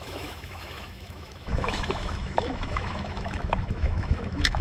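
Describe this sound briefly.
Small waves lapping and trickling against a rocky lakeshore, with scattered light clicks.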